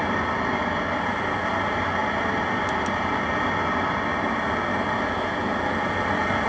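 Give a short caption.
Steady rushing of flue gas out of a Rheem RGRM condensing gas furnace's vent pipe, pushed by the furnace's power-vent draft fan, with an even fan hum.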